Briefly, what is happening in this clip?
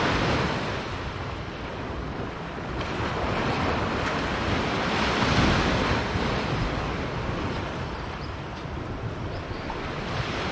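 Small surf waves breaking and washing up on a sandy beach.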